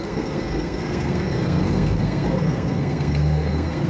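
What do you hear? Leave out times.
Inside a moving streetcar: the steady rumble of the car running along its rails.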